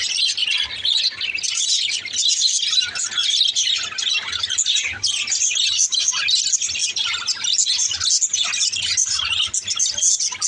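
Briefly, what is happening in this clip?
A flock of budgerigars chattering, many overlapping chirps and warbles with no break.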